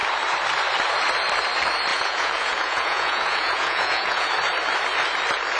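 Large crowd applauding steadily and loudly, with a few thin, wavering high whistles over it from about one and a half seconds in.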